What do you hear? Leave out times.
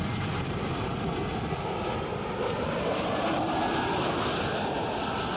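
Airbus A320 jet airliner on landing approach, its engines' whine and rumble growing louder as it comes in low.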